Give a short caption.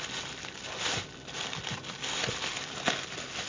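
Thin clear plastic bag crinkling and rustling as hands squeeze it and twist it closed around a packed mass of cardboard pieces, with irregular crackles and sharp snaps of the plastic.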